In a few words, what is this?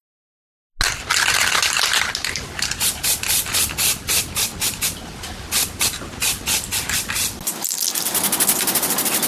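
spray can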